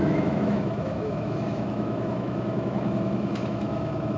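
Mercedes-Benz Citaro Facelift city bus standing still with its engine idling: a steady, low engine hum, dipping slightly in loudness about a second in.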